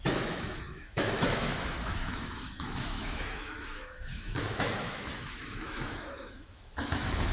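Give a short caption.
Thuds and slams of an amateur boxing bout: feet stamping on the ring canvas and gloved punches landing.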